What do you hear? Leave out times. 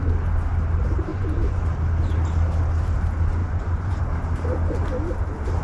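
Pigeons or doves cooing in four short, low phrases, with a few faint high bird chirps and a steady low hum underneath.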